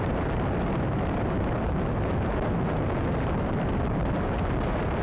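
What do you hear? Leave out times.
Loud, steady wind noise buffeting the microphone of a bicycle-mounted camera on a road bike riding at race speed.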